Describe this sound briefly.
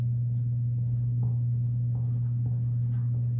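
Pen tip scratching lightly on paper as a line of small text is handwritten, in faint, irregular strokes. A steady low hum sits underneath and is the loudest thing throughout.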